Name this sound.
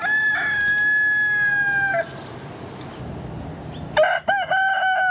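rooster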